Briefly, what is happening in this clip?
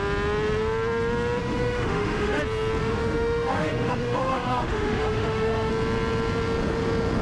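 BMW S1000RR inline-four engine at speed, heard from the rider's seat over continuous wind rush.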